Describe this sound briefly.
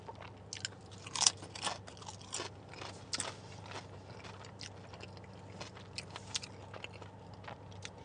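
Close-up mouth sounds of tortilla chips being chewed: scattered faint crunches.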